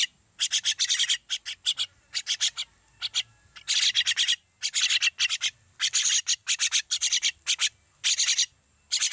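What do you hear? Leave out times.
Young crested mynas (Martinez birds) giving harsh, raspy begging calls for food, in quick bursts one after another with only brief gaps.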